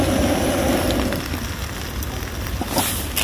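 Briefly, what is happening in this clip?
Gas camping stove burner hissing under a pan of chilli and rice, which sizzles.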